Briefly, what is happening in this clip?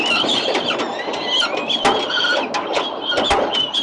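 Peregrine falcon chicks giving a run of repeated, high, squealing begging calls during a feeding.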